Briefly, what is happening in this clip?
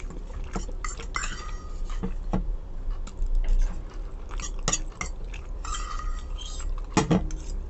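Close-up chewing of instant noodles, with a metal fork clinking and scraping against a small steel bowl on a steel plate.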